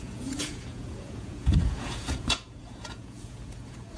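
Thick fluffy slime squeezed and kneaded by hand, giving a few short squishes and sharp pops, the loudest about two and a half seconds in.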